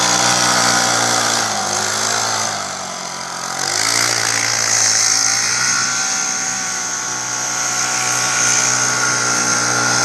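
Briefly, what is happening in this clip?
Polaris Sportsman ACE UTV engine revving up and down again and again as it spins through deep snow, its pitch rising and falling with each burst of throttle.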